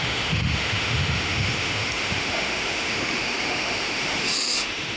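River water flowing steadily over a stony bed, a continuous rushing hiss. A few low bumps in the first couple of seconds, and a short sharp hiss about four and a half seconds in.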